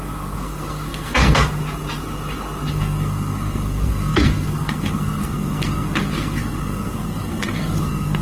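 Two sharp knocks about three seconds apart, the first doubled, among scattered light ticks and taps as a cat bats a cotton swab about on a wooden floor, over a steady low hum.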